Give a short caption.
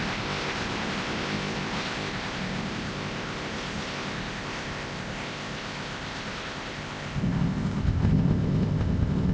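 Sightseeing boat under way: a steady rushing hiss of water along the hull over the low hum of its engine. The engine hum sinks under the water noise for most of the stretch.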